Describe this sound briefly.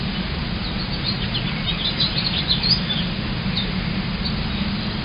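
Small birds chirping.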